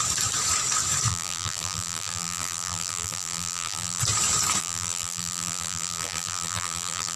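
Light drizzle pattering on a wet rice paddy: scattered, irregular small drop ticks over a soft, faint background with two thin steady high tones.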